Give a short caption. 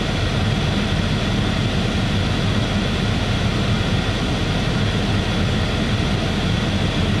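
Steady rushing noise with a low hum underneath, unchanging throughout: a running truck and its ventilation heard inside the cab.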